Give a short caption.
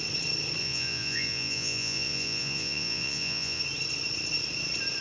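Insects droning in a steady high tone.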